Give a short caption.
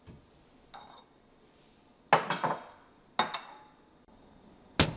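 Dishes clinking and clattering as they are handled in a kitchen cupboard: a faint knock and a light clink.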